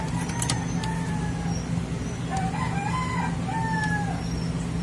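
A rooster crowing twice, a short faint crow then a longer wavering one, over a steady low hum, with a small click about half a second in.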